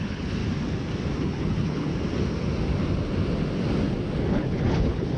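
Ocean surf washing in steadily, with wind buffeting the microphone as a low rumble. The surf swells slightly about halfway through.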